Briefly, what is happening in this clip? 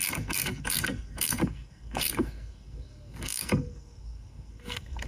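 A 3/8-inch ratchet and socket clicking as it tightens the car battery's terminal clamps.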